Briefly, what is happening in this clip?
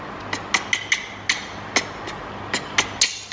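A plastic baby bottle being shaken and handled: a run of irregular, sharp clicks and knocks, some with a short ring.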